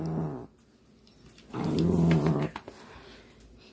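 Small dog growling low, in two bouts: a short one at the start and a longer one about two seconds in. It is a grumble of annoyance at being held and hugged.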